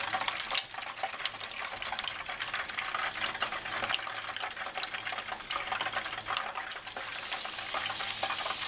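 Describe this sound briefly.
Battered chicken pieces (tori-ten) deep-frying in a pan of hot oil.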